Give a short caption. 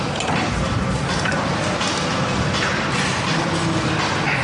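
Gym ambience: a steady background hum broken by a few sharp clicks and clinks, typical of a cable machine's weight stack and fittings in use.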